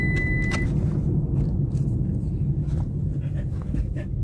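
Car cabin noise while driving: a steady low road-and-engine rumble. A steady high warning tone, the seatbelt alarm set off by the dog sitting on the seatbelt sensor, stops about a second in, with a couple of light clicks around it.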